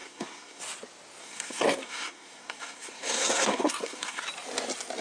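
Metal-on-metal work on a GM Ecotec engine's aluminium lower crankcase: a hammer strikes a sharp tool wedged in the seam, giving one ringing metallic ping right at the start and another knock about two seconds in. Around three and a half seconds in comes a brief cluster of metal clinks and scraping as the aluminium part is worked loose.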